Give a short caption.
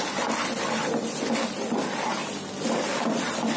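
A wooden spoon stirring a thick chilli-spice paste in hot oil in a steel pan, scraping against the pan again and again, over a light sizzle of the oil.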